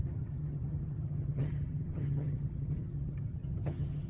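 R62A subway car running on the track, a steady low rumble of wheels and motors with several sharp clicks of the wheels over rail joints. A brief hiss comes in near the end.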